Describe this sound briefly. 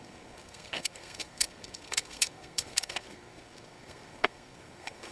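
Small, sharp clicks and taps of a plastic dashboard switch panel and wire connectors being handled and fitted, scattered irregularly.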